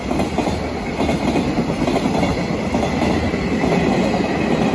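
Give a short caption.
JR Freight container train hauled by EF210 electric locomotives passing at speed, its wagon wheels clattering steadily over the rail joints.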